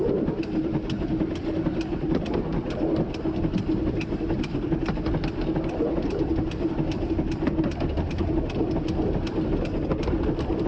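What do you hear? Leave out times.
The Ravenglass and Eskdale Railway's 15-inch gauge steam locomotive River Irt and its train running along the line: a steady rumble of wheels on rails with rapid small clicks and a steady hum.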